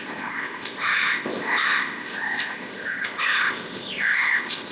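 A crow cawing repeatedly: about five harsh caws, each under a second apart, with a few sharp clicks between them.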